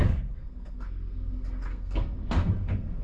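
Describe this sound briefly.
Inside the cab of a Siemens Combino tram: a steady low hum with a string of sharp, irregular clunks and clicks.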